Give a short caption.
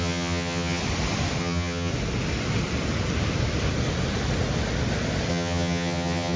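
Athabasca Falls: the steady, even rush of a large waterfall's falling water.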